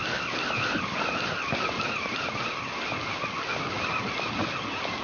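A distant engine running steadily, its pitch slowly falling, with a few faint clicks.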